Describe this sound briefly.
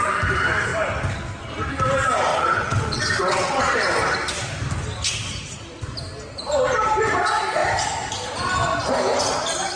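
Basketball bouncing on a hardwood gym floor amid indistinct shouts and chatter from players and onlookers, all echoing in a large gymnasium.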